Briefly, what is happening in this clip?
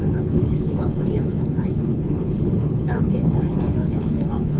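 Cabin noise of a JR East E657-series electric train running at speed: a steady low rumble of wheels and running gear on the rails that holds an even level throughout.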